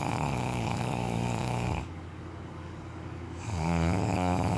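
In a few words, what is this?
snoring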